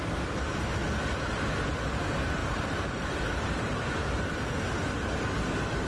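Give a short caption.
Jet aircraft engines running: a loud, steady rush of noise with a faint high whine above it.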